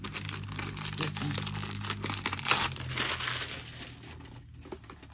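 Clear plastic shrink-wrap crinkling and tearing as it is pulled off a perfume box, a dense irregular crackle that dies away near the end.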